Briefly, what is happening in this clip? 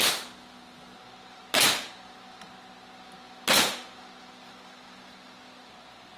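Pneumatic nail gun firing single nails into a wooden cabinet frame.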